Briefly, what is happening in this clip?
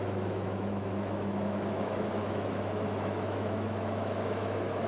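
SNCF BB 15000-class electric locomotive No. 15020 pulling a passenger train out of the station, its coaches rolling past: a loud, steady electric hum with a few held low tones.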